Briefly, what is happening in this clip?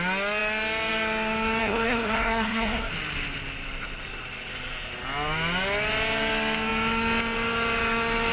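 Tuned two-stroke racing scooter engine at full throttle on track.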